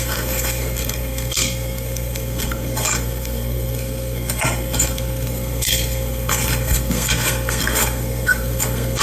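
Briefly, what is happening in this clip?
A folded sheet of paper being handled by fingers: scattered short crinkles and rustles as it is pressed and shifted.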